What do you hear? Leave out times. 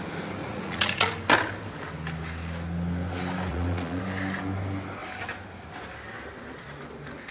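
Skateboard wheels rolling on concrete, broken by several sharp clacks of the board popping and hitting the ground as tricks are tried, with the board clattering loose on some of them.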